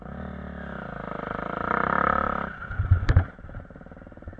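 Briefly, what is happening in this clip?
Motocross bike engine heard from on the bike, revving up under throttle and dropping off again, over and over, as it is ridden around a dirt track.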